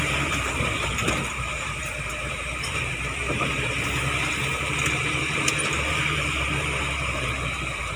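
Car engine and road noise heard from inside the cabin while driving: a steady low hum over the rush of tyres on the road.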